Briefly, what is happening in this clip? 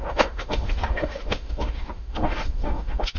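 Close-miked mouth sounds of eating a soft cake: irregular wet smacks, clicks and chewing, with a steady low hum underneath.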